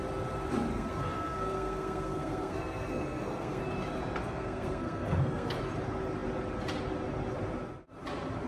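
Metalworking machinery running steadily, with a faint steady whine and a few light clicks, cutting out briefly about eight seconds in.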